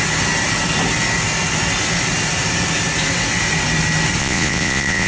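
Steady mechanical hum and hiss of background machinery, with a constant high whine running through it.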